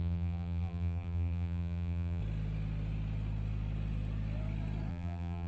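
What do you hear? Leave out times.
John Deere 5105 tractor's three-cylinder diesel engine running at a steady, constant speed while pulling a harrow through deep sand, with crowd voices over it.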